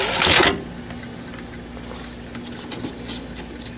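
Plastic disc tray of a DVD player pushed in by hand, closing with a clatter about half a second in. The tray's loading belt is slipping, so the tray has to be helped shut. Afterwards there are a few faint ticks over a low, steady hum.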